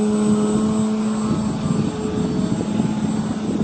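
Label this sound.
rc plane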